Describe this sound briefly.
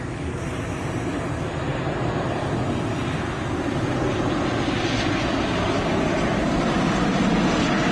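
Boeing 737-800 airliner's jet engines on final approach and landing flare.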